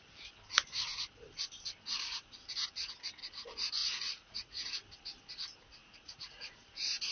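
Pen writing on paper close to the microphone: faint, short, irregular scratching strokes, with a denser run near the end.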